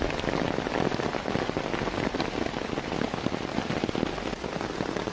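Steady rain, with many separate drops heard striking.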